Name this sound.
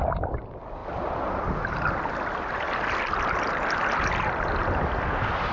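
ocean waves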